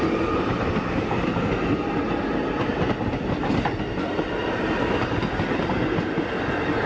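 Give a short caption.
Electric commuter train passing close by. A high electric whine, typical of its traction motors, rises in pitch as the train gathers speed.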